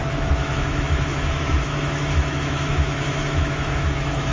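Suzuki outboard motor driving a speedboat at speed, a steady even drone, with water rushing and churning in the wake behind the boat.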